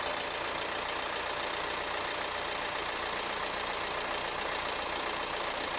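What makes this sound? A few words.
diesel engine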